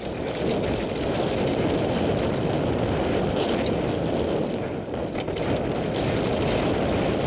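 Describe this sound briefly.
Steady rushing noise of a downhill mountain bike descending a rocky dirt trail: wind buffeting the microphone mixed with tyres crunching over loose rock and the bike rattling.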